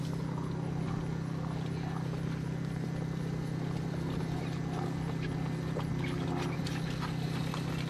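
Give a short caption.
Hoofbeats of a pair of Lipizzaner horses moving at pace on grass while pulling a carriage, over a steady low hum.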